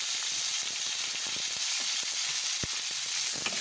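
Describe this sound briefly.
Chopped onions sizzling in hot mustard oil in a kadai, a steady loud frying hiss.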